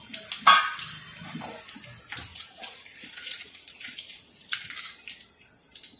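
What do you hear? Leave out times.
Cumin seeds, dry red chillies, bay leaf and curry leaves sizzling and crackling in hot oil in a nonstick kadai as the tempering for a curry.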